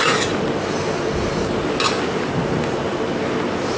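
Spatula folding whipped egg whites into a cheese filling in a stainless steel bowl: soft scraping against the bowl, with a short scrape just after the start and a sharp tick of the spatula on the metal about two seconds in.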